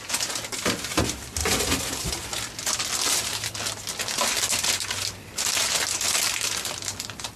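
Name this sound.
plastic bag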